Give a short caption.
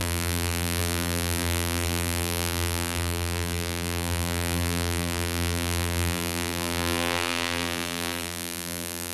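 Steam car-wash wand spraying steam onto a car's bodywork: a steady loud hiss.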